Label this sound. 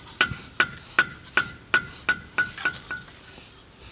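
tapping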